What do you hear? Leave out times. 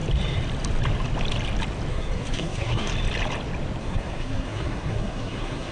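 Small waves lapping and splashing against a skier and a camera floating at the water surface.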